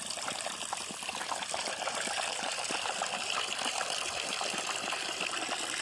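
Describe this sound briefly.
Water poured steadily from a plastic jug into a metal dog bowl.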